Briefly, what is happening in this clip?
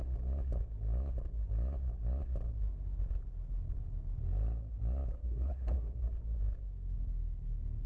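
Ford Focus ST's turbocharged 2.0-litre four-cylinder, with a stage 3 tune, downpipe and resonator delete, heard from inside the cabin.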